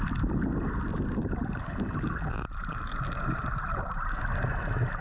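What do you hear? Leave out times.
Boat under way: its engine running steadily with water rushing and sloshing against the hull and wind on the microphone.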